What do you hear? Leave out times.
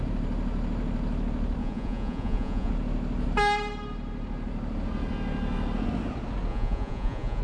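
Steady low rumble of engine and city traffic while driving.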